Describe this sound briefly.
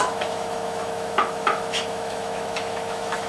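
A cooking spoon tapping and scraping against a frying pan as diced zucchini is stirred, in light irregular clicks.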